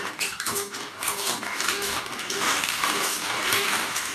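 Foil Lay's potato chip packets crinkling and rustling in irregular bursts as hands dig chips out of them, with chips crunching as they are eaten.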